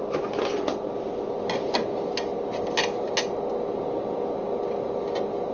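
A thin-walled plastic 3D-printed part being handled, giving light clicks and crackles between about a half and three and a half seconds in, over a faint steady hum.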